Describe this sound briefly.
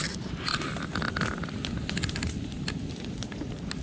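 Campfire of dry branches and grass stalks crackling.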